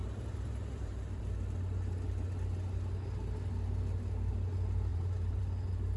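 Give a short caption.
KTMB Class 19 diesel shunting locomotive running with flatbed wagons: a deep, steady engine rumble, loudest as it passes close and growing fainter as it moves away down the track.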